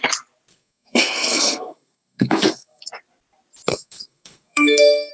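Scattered clicks, taps and rustling from a device being handled close to an open call microphone. Near the end comes a brief chime-like sound of several tones at once.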